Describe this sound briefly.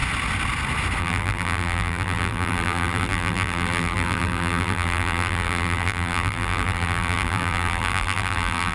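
Loud, steady rush of freefall wind buffeting the camera microphone, unbroken throughout.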